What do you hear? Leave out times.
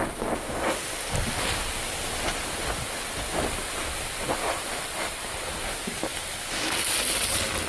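Wet sponges soaked in a soapy paste being squeezed by hand: a continuous wet squelching and fizzing.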